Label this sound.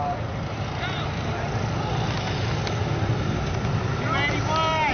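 voices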